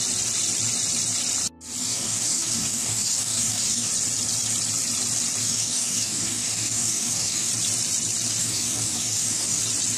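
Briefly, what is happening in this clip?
Hot oil sizzling steadily around a whole masala-coated fish shallow-frying in a pan: an even, bright hiss.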